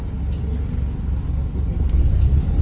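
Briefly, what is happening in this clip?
Low rumble of a Volvo B5TL double-decker bus's diesel engine and running gear, heard from inside the passenger cabin.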